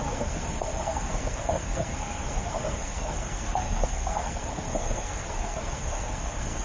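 Underwater ambience picked up by a submerged camera in its housing: a steady low rumble with a high hiss, faint steady tones, and scattered small clicks and crackles, the sharpest about half a second in.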